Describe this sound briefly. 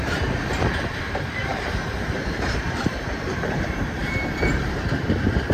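Standard-gauge passenger coaches rolling slowly past, their steel wheels giving a steady high squeal over a low rumble, with light clicking from the rail joints.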